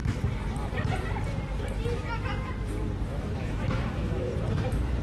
Sebastianstraße, Berlin, Germany - Ballgames and kids in Luisenstädtischer Kirchpark
These playground always seem very popular. The weather was fine and there are a lot of people around. The autumn colours were great too with leaves thick upon the ground. There are some big trees here including one shimmering aspen with an intriguing hollow trunk.
1 November 2020, 15:18